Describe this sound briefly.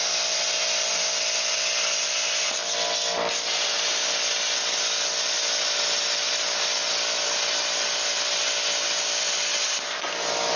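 Plasma cutter cutting through the steel centre of a clutch disc.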